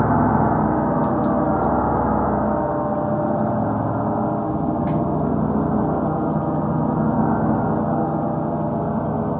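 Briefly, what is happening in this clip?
Gongs played in a continuous rolling wash, many overlapping tones ringing together.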